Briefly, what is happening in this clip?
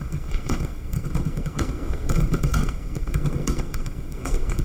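Typing on a computer keyboard.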